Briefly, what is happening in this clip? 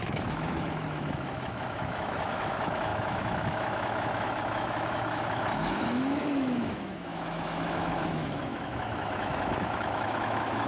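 Cummins N14 14-litre inline-six turbo diesel of a 1993 International 9400 truck running, its pitch stepping up and down several times.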